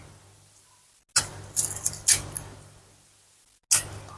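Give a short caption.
Watermelon being bitten and chewed close to the microphone.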